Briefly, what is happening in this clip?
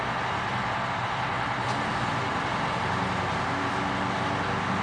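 M977 HEMTT 8x8 military truck's diesel engine running as the truck drives closer.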